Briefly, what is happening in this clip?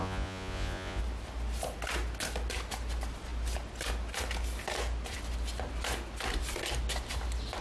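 A deck of tarot cards being shuffled by hand.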